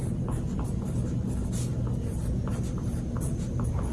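A wooden pencil writing on a sheet of paper: faint, short scratchy strokes as characters are written, one after another, over a low steady hum.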